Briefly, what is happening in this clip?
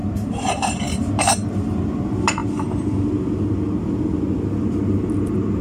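A metal spoon clinking against a ceramic soup bowl.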